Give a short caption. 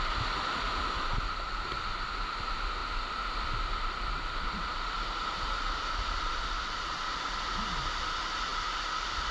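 Steady rushing hiss of an underground waterfall, water pouring and spraying down a mine shaft.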